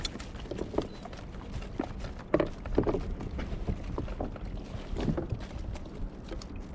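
Sea water lapping and slapping against a plastic kayak hull, with wind on the microphone and scattered small clicks and knocks of fishing tackle being handled. The wind gets louder near the end.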